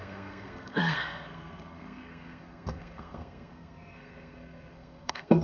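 A white PVC door thunks as it is opened, followed by a lighter click about two and a half seconds in and a sharp, loud clunk near the end.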